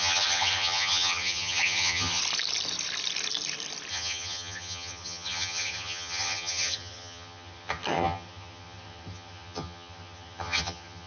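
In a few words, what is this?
water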